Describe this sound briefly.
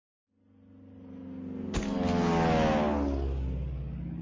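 A propeller-driven piston aircraft flying past.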